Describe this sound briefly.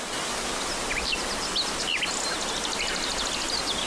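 Steady rush of flowing water with many birds calling over it: short chirps and whistles throughout, and several rapid trills.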